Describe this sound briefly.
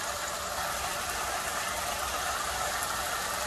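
Minced beef with onions and garlic sizzling steadily in olive oil in a pot, the meat browning and its juices frying off.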